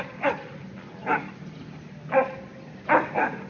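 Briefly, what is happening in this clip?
A German Shepherd barking repeatedly.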